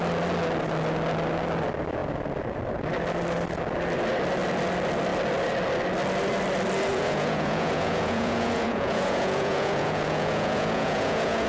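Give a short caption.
Racing saloon car's engine heard loud from an onboard camera at race pace, its note climbing again and again through the gears and dropping back at each shift, under heavy wind and road noise.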